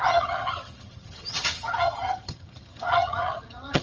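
Domestic turkey gobbling three times, each gobble a short rattling burst about a second and a half apart. A sharp click comes near the end.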